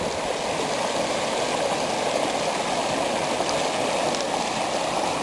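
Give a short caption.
A brook running.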